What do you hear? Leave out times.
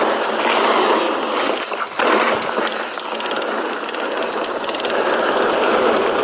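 Mountain bike riding along a dirt singletrack trail: tyres rolling over dirt and stones and the bike rattling.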